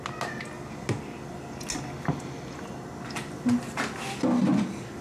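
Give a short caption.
Raw chicken breasts tipped from a plastic container into a slow cooker's crock and moved about by hand.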